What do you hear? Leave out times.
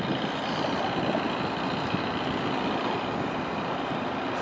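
Steady vehicle engine noise.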